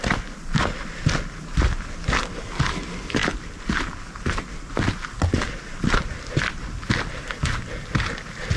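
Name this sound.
footsteps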